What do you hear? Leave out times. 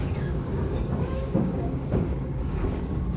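Subway train car heard from inside while running: a steady low rumble with a few short knocks from the wheels and car body.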